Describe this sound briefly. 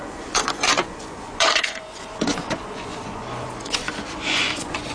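Scattered knocks, clicks and rustles of a wooden mantel clock case being handled and turned.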